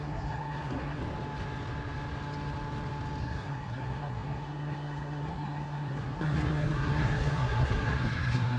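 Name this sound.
snowmobile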